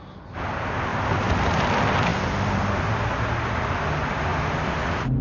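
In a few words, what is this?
car interior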